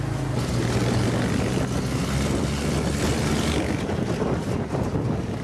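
Quad bike engines running steadily, with a change about half a second in.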